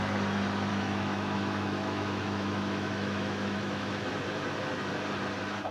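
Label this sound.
washing machine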